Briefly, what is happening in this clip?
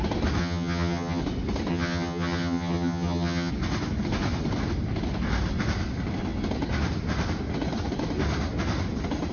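Freight car wheels hitting a railroad diamond crossing hard and fast: a continuous rapid run of clacks and bangs over the steady rumble of a fast-moving freight train.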